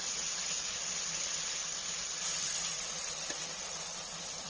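Ginger and cumin pastes frying in hot oil in a kadai, a steady high sizzle.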